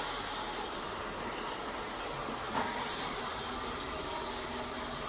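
Steady street traffic noise beside a road. About two and a half seconds in there is a short click, followed by a brief hiss.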